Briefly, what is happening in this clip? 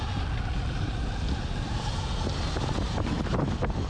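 Sur-Ron electric dirt bike riding over a rough, stony trail: wind buffets the action camera's microphone in a steady low rumble.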